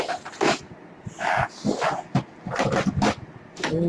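Plastic DVD and Blu-ray cases knocking and clattering together, with rustling, as they are dug out of a box: irregular sharp knocks with a few louder ones in the first second.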